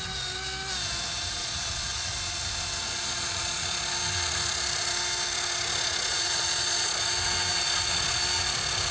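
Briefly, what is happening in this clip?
Small electric motor of a DIY remote-control toy tractor whining steadily as it drives and pushes dirt with a front blade.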